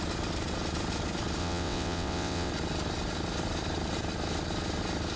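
Small engine running steadily at a fast, even pulse.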